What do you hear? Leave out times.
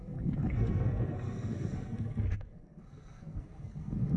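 Scuba diver breathing through a regulator underwater: a short hiss on each inhale.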